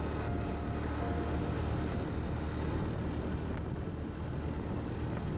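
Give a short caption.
Motorcycle riding at a steady speed: a continuous engine drone mixed with wind and road noise, with no change in pace.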